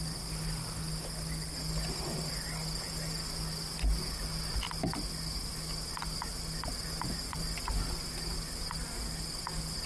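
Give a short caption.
A dense chorus of field insects, crickets among them, chirring steadily in one high band.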